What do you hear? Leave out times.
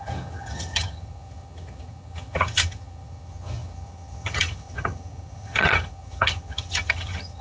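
Scattered light clicks and rubs of a foam pool-noodle float on a PVC tube, wound with fishing line, being turned over in the hands.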